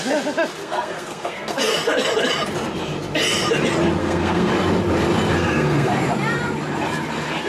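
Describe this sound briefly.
Open-air electric trolley car running on its rails, with a steady rumble and rattle of wheels and motors.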